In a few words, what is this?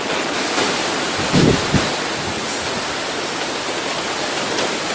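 rain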